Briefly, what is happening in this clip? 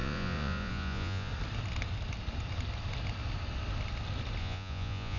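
Aprilia Tuareg 660's parallel-twin engine running at road speed, heard from a chest-mounted camera under a loud, steady low wind rumble.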